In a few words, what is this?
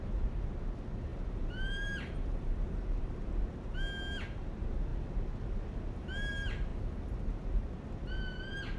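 grasshopper, deer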